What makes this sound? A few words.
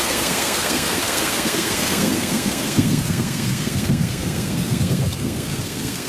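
thunderstorm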